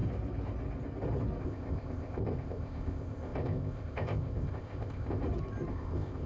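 Ex-Odakyu Romancecar limited express running along the line, a steady low rumble with its wheels clacking over rail joints about once a second at uneven spacing, heard from inside the front observation cabin.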